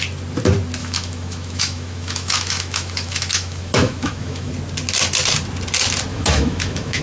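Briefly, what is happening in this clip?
Plastic 3x3 speed cube being turned fast in a speedsolve: quick runs of clicking and clacking as the layers snap round.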